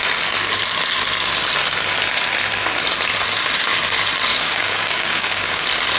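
Marinated anchovies frying in shallow hot coconut oil in a small nonstick pan over a low flame: a steady crackling sizzle with many small pops, while more fish are laid into the oil.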